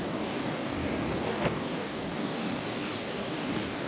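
Strong wind rushing steadily through the trees, with wind noise on the microphone and one brief knock about one and a half seconds in.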